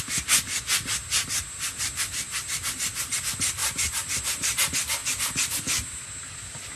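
Quick back-and-forth scrubbing on watercolour paper, about four or five strokes a second, stopping a little after five and a half seconds in.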